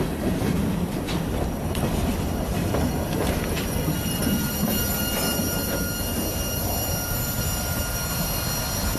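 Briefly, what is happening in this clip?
Freight cars of a Norfolk Southern manifest train rolling past close by: a steady rumble of steel wheels on rail, broken by many sharp clicks and clacks.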